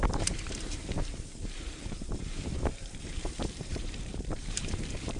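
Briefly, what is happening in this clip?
Wind buffeting the microphone over a steady rumble of mountain bike tyres rolling on a gravel trail, with frequent irregular clattering knocks as the bike runs over bumps.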